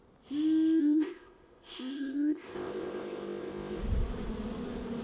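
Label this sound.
bee smoker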